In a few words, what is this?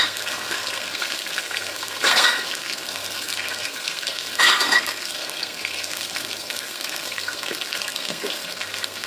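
frying food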